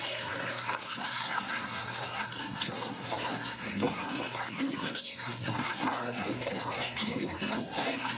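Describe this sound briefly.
Water poured from a large plastic jug into an empty glass aquarium, the stream splashing steadily onto the bare glass bottom as the tank begins to fill.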